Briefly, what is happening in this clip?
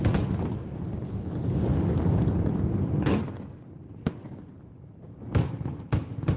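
Daytime aerial fireworks: a rapid series of sharp bangs from shells bursting overhead.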